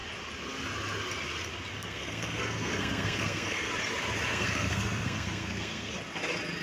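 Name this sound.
vehicle engine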